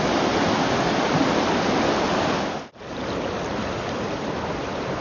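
Fast-flowing river water rushing over a small weir and rapids, a steady broad rush. It cuts out for a moment about three seconds in and carries on a little quieter.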